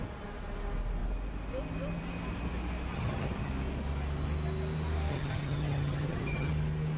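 City street traffic heard from among a crowd of cyclists. A low, steady engine hum from nearby motor vehicles sets in about one and a half seconds in, with voices of the crowd over it.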